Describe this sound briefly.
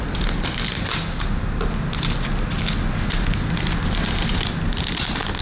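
A small plastic packet of dried bonito flakes crinkling and rustling in the hands as it is opened and the flakes are shaken out, in irregular crackles. A steady low hum runs underneath.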